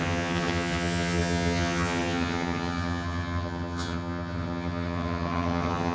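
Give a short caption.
Road traffic: a motor vehicle going past.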